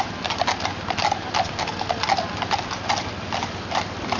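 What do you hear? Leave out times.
Horses' hooves clip-clopping on a tarmac road in a quick, steady stream as a two-horse carriage and a mounted horse pass.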